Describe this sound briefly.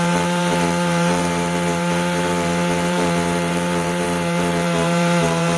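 Stihl MS 382 two-stroke chainsaw held at a steady high speed under load while cutting through a log, the engine note barely wavering.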